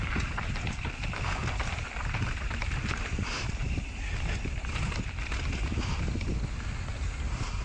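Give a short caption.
Wind buffeting a GoPro's microphone during a fast mountain-bike descent, a constant low rumble, over the crunch of knobby tyres rolling on dirt and loose rock. Short clatters from the bike hitting rocks come through here and there.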